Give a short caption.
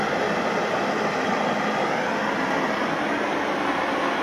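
Hand-held gas torch blowing a steady, loud roaring rush as its flame is played along a hanging glass cane to heat it during the pull, the tone of the rush sweeping slowly up and down as the torch is moved.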